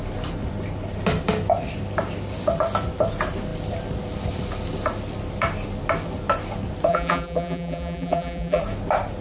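Wooden spoon knocking and scraping against a non-stick frying pan, an irregular run of sharp taps, as sautéed green onions are scraped out of the pan.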